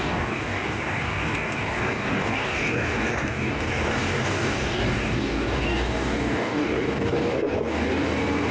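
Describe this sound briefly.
Car driving through city traffic, heard from inside: steady engine and road noise.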